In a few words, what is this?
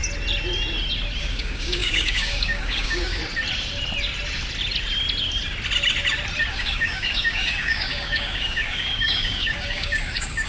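birds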